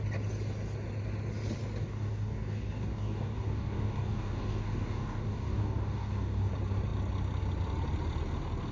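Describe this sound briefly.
Heavy diesel engine of earthmoving machinery running steadily with a deep, even hum, and a faint high whine that wavers in pitch now and then.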